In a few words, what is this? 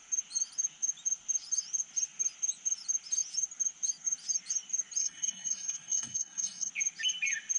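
insect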